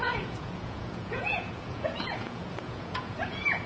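A small animal crying out in short calls, about four of them spread roughly a second apart, each bending up and down in pitch.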